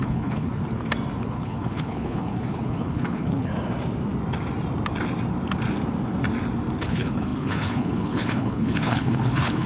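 Steady low wind rumble on the camera microphone, with scattered sharp clicks of gravel and small stones crunching and shifting underfoot, growing more frequent in the second half.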